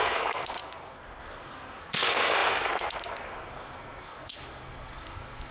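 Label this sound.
revolver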